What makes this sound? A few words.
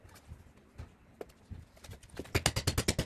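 bricklaying tools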